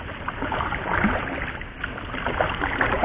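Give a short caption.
A wooden paddle stroking through river water beside a small boat.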